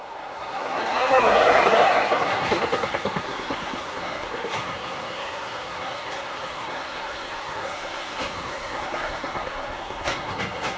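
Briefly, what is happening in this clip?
EF66 electric locomotive hauling a long JR Freight container train past at speed.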